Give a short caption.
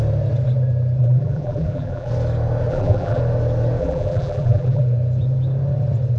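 Side-by-side UTV engine running as it drives along a dirt trail, heard from on board; the pitch shifts a little up and down with the throttle.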